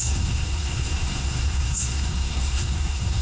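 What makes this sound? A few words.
peafowl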